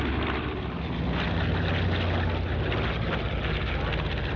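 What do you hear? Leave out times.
North American B-25 Mitchell's twin Wright R-2600 radial engines and propellers running steadily at power as the bomber flies past overhead.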